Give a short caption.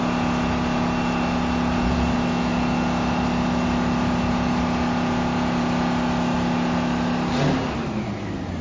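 Bus engine idling with a steady hum.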